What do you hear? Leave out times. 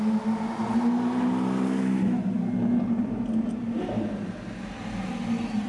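Car engine heard from inside the cabin as the car pulls away.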